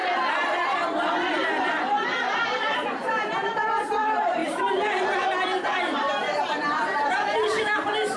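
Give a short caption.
Many women's voices overlapping in a crowded room, one of them amplified through a handheld microphone. The sound is loud and continuous, with no pauses.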